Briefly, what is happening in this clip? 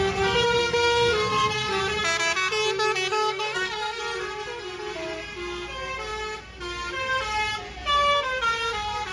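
Bus telolet horn, a multi-tone air horn, playing a tune as a rapid run of short notes stepping up and down. Heavy vehicle engines rumble underneath.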